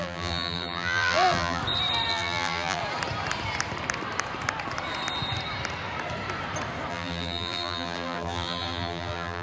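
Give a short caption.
Indoor volleyball rally on a sport court in a large hall: shoes squeaking in short chirps, a few sharp ball hits, and a steady background of players' and spectators' voices.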